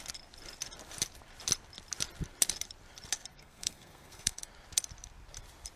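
Irregular light metallic clicks and jingling from gear carried by someone walking, several small ticks a second.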